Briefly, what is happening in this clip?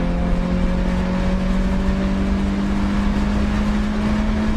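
Citroën Saxo VTS rally car's 1.6-litre four-cylinder engine heard from inside the cabin, revs climbing and dropping with gear changes and lifts for corners.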